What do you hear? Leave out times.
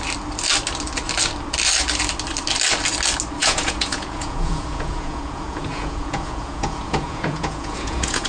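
Foil wrappers of 2021 Upper Deck Goodwin Champions trading-card packs being torn open and crinkled. This comes as a string of short, irregular rustling bursts with brief quiet pauses between them.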